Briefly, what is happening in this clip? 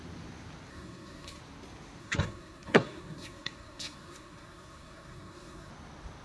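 Passenger door of a Honda S2000 being opened.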